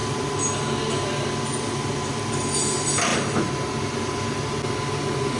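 Steady low drone of a commercial kitchen's ventilation and cooking, with one sharp knock about halfway through and a softer one just after.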